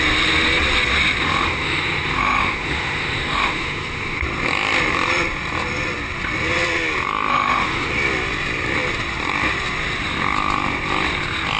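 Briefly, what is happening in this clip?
Honda CRM250 single-cylinder two-stroke dirt bike engine on the move, its revs rising and falling as it rides a rough trail.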